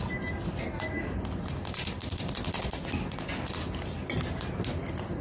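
Crinkling and crackling of packaging handled by hand at the table, as a run of quick small crackles that is busiest about two to three seconds in.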